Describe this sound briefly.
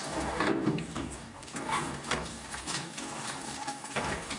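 Tap water running and splashing onto a clear plastic refrigerator drawer and into a stainless steel sink as the drawer is rinsed by hand, with uneven splashes and bumps as it is turned under the stream.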